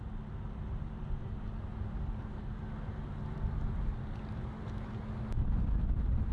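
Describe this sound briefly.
Wind rumbling on the microphone over the steady low hum of a boat's outboard motor.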